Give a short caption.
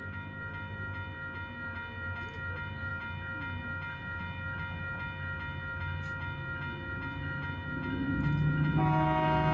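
Grade-crossing warning bell ringing steadily over the low rumble of a train.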